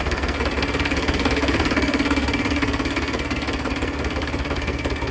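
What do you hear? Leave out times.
Powertrac Euro 47 tractor's three-cylinder diesel engine idling steadily.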